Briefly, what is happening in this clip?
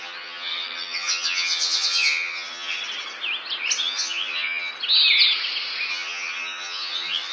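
Several small songbirds chirping and singing: many short calls and quick trills following one another without a break, over a faint steady outdoor hiss.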